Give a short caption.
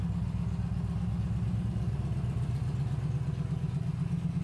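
Yamaha XVS950's air-cooled V-twin engine idling steadily, a low, even pulse.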